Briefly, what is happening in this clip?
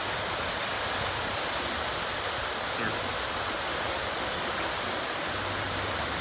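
Lake Erie waves breaking on a sandy beach: a steady wash of surf, with a low rumble that comes and goes underneath.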